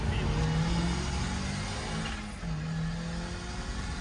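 Turbocharged Mazda Miata four-cylinder accelerating hard at full throttle, heard from inside the cabin: engine pitch climbs, drops at an upshift about two and a half seconds in, then climbs again before easing off.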